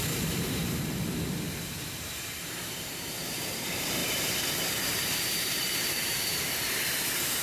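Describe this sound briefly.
Blue Angels F/A-18 Hornet jets taxiing past one after another, their twin turbofan engines rumbling with a high whine. The sound swells as each jet comes by, and the whine bends up and down in pitch as it passes.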